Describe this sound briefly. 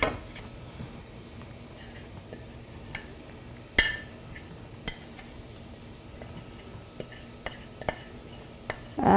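A fork clinks and scrapes against a plate as butter-and-flour paste is scraped off into a pan of sauce: three clear clinks with a few lighter ticks between.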